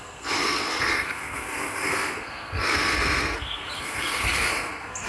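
Wind buffeting the phone's microphone in uneven gusts, with a steady outdoor hiss and a few faint chirps.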